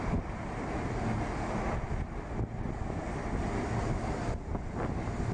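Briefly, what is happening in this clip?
Sotetsu 8000 series electric train running through a station without stopping.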